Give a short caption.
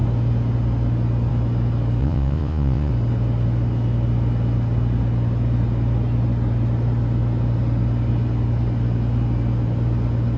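A steady low hum over an even background hiss, unchanging throughout, like a running machine such as an air conditioner or fan.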